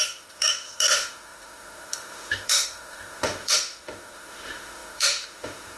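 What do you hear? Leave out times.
Metal spoon clinking and scraping against a stainless steel pot as food is spooned out onto a plate, in a dozen or so sharp, irregular clinks.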